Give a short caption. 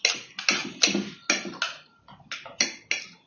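Close-miked eating of instant noodles.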